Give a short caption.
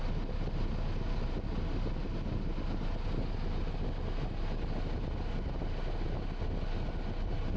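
JCB backhoe loader's diesel engine idling steadily.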